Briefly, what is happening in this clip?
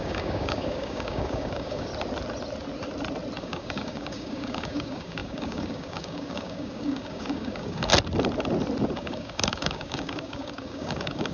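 Riding a bicycle: steady wind on the microphone with tyre and road noise. A few sharp knocks cut through.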